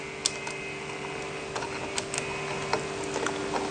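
A few light metallic clicks and taps of a steel feeler gauge blade being pushed into the gap beside a Puch Maxi E50 crankshaft to measure its end play, over a faint steady hum.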